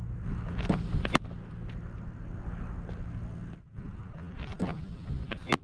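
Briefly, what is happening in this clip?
Cricket net practice against a bowling machine.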